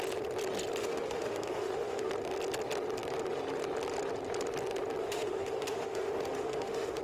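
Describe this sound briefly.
Steady wind and road noise on a camera riding along on a road bike climbing a paved road: a constant, unbroken drone with no letup.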